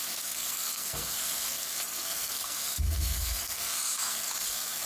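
Chopped watermelon rinds sizzling steadily as they sauté in oil in a stainless steel pan, stirred with a wooden spatula. A dull thump comes about two and a half seconds in.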